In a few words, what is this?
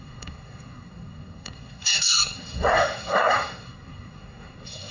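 squeaky toy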